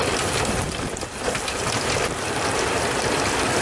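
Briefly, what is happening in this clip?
Tyres rolling fast over wet asphalt, a steady hiss of road spray, with rattling from the camera trailer and bike frame.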